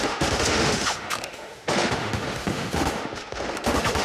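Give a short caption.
Heavy gunfire in a firefight, with rapid bursts of automatic fire and rifle shots.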